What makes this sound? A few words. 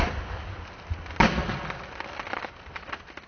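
fireworks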